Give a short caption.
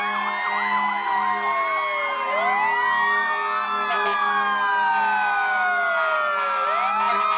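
Several fire truck sirens sounding at once as the trucks pass: slow rising and falling wails overlap each other.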